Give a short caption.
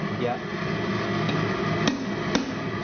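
Hand hammer striking red-hot steel on an anvil while setting the nibs of wolf jaw tongs.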